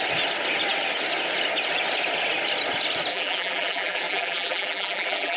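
Outdoor ambience of many faint, high, short chirps and calls from a mass of small birds, over a steady hiss, with one slightly louder call near the end.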